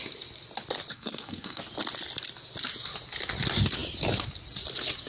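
Dry, cracked clay clods being broken apart and pulled loose by hand, with crumbling soil scraping and trickling: a string of irregular crunches and scrapes.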